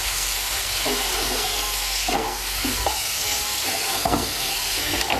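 Potato pieces and soya chunks sizzling in mustard oil and spice paste in a frying pan while being stirred, a steady sizzle with a few scrapes of the spatula against the pan. The mix is being sautéed with the masala.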